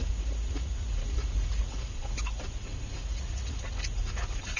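Close-up chewing of a mouthful of cheese-covered tater tots: soft wet mouth smacks and small clicks at irregular moments, over a faint low hum.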